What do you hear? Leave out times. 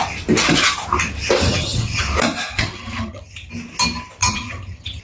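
Metal spoons and chopsticks clinking and scraping against bowls while two people eat noodle soup, along with eating noises.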